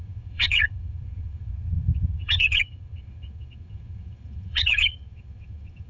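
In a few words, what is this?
bulbul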